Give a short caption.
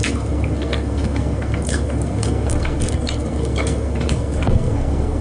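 Close-miked chewing and mouth sounds of a person eating, with scattered small clicks and a few louder knocks over a steady low hum.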